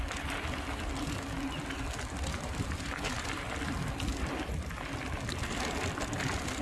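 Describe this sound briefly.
Mountain bike rolling down a dirt and gravel trail: knobby tyres crunching over the surface over a steady low rumble.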